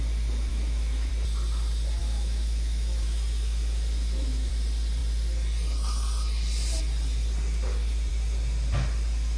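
Steady low hum under an even hiss. A brief louder hiss comes about five and a half seconds in, and a single sharp click about nine seconds in.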